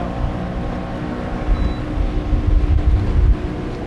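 Wind buffeting the microphone in gusts, heaviest about three seconds in, over a steady hum from the boat.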